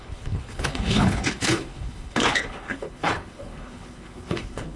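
Rear door of an aluminium truck camper being unlatched and swung open: a sharp latch click, then a run of knocks and scrapes as someone climbs inside.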